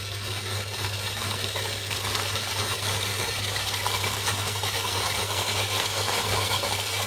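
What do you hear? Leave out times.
Washing-machine motor driving a toy Miele washing machine's drum through rubber-band belts, with a steady electrical hum.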